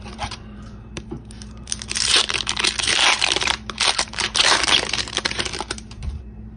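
Foil wrapper of a 2021-22 Upper Deck MVP hockey card pack being torn open and crinkled by hand: a run of sharp crackles from about one and a half seconds in to about five and a half seconds in.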